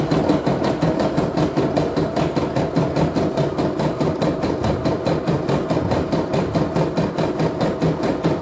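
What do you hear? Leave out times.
CNY E960 computerised embroidery machine stitching a design, its needle striking in a rapid, even clatter at steady speed.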